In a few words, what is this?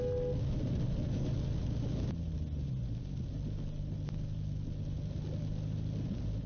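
car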